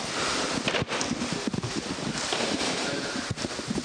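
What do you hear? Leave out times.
Shuffling, irregular knocks and chair noise as a roomful of people sit down on chairs.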